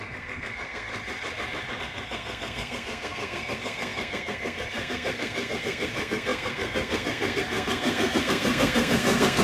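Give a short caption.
LNER Peppercorn Class A1 three-cylinder steam locomotive hauling a passenger train past at speed.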